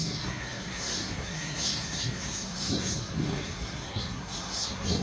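Birds chirping repeatedly over a low steady hum that stops about three seconds in, with a few soft knocks as the heavy truck tyre is handled.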